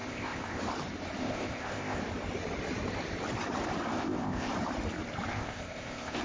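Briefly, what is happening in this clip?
Sea surf washing on the shore, with wind buffeting the microphone.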